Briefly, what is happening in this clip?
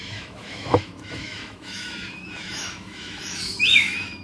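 Blue-eyed cockatoo chick giving repeated short, harsh food-begging calls during hand-feeding.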